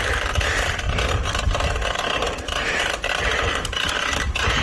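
Wind buffeting the microphone over the tyre noise of a road bike riding on asphalt: a low, uneven rumble with small irregular clicks throughout.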